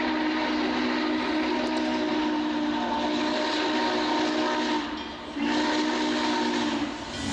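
Norfolk & Western 611 class J steam locomotive blowing its steam whistle, several notes sounding together: a long blast breaks off about five seconds in, a second long blast follows, then a short one. Near the end a heavy low rumble from the passing locomotive and train grows loud.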